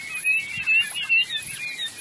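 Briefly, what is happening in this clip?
Many young quail peeping and chirping all at once in a steady high chatter. Louder bunches of calls come through several times.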